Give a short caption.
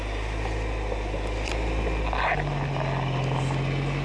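Engine of a lifted off-road pickup running at low revs as it crawls over boulders, its pitch stepping up and down with the throttle.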